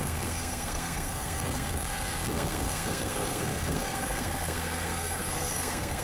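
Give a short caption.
Bell 206B JetRanger III helicopter running on the ground with its main rotor turning: a loud, steady high turbine whine over the rhythmic noise of the rotor blades.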